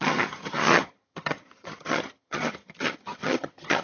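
Reflective insulation sheet being handled and fitted into place: irregular short bursts of rustling and crinkling.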